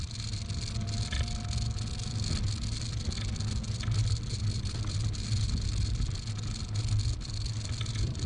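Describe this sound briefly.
An electric kick scooter riding along an asphalt path, with a heavy steady low rumble of wind on the microphone and tyres on the pavement.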